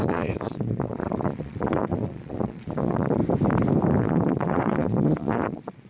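Wind buffeting the phone's microphone: a loud, gusty noise that swells in the second half and drops away just before the end.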